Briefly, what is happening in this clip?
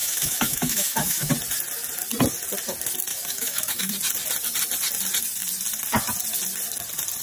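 Diced meat frying in hot fat in a non-stick frying pan, with loud sizzling and crackling, stirred with a wooden spatula.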